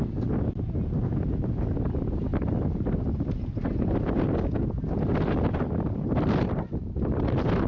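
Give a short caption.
Wind buffeting the camera microphone: a loud, steady low rumble that surges and dips in gusts.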